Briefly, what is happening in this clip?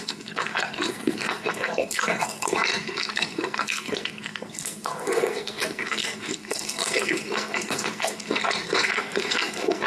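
Close-miked eating of spicy ramen and dumplings: a continuous run of wet chewing clicks and mouth sounds.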